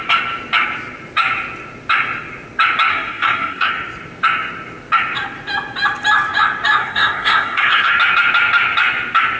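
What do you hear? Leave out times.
A turkey call imitating the cutting of an excited hen turkey.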